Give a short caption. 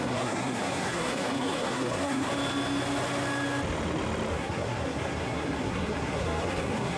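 Claas Lexion combine harvester running as it drives.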